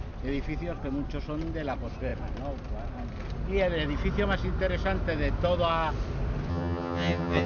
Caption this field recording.
Pacífico Puente Abierto - Transecto - Fundación Catalina Suárez